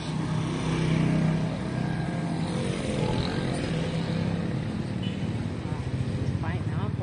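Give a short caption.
Street traffic dominated by a motorcycle engine running and swelling louder and softer several times, with voices now and then.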